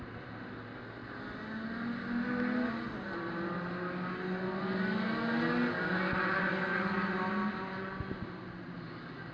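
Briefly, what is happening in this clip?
Racing engines at full race pace, several engines rising and falling in pitch through gear changes, with some tyre noise.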